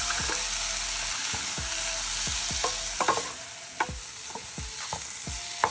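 Vegetables sizzling in hot mustard oil in a stainless steel pot as a wooden spatula stirs them. The sizzle weakens about halfway through, and the spatula knocks against the pot several times.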